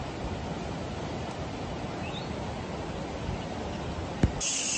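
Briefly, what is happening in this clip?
Steady rushing of a mountain stream. It gives way to a string of about a dozen short, high-pitched calls from Japanese macaques (snow monkeys) at a hot spring.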